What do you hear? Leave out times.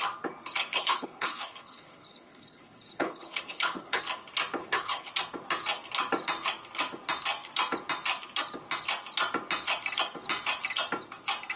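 Ratchet wrench clicking in quick runs of strokes, turning a press tool that draws the hub into the new wheel bearing of a 2005 Lexus RX 330 knuckle.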